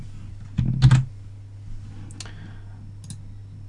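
A few short, sharp clicks from a computer's mouse and keyboard, a quick cluster about a second in and single ones later, over a steady low hum.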